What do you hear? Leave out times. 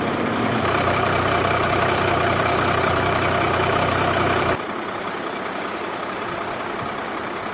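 Vehicles running at a roadside.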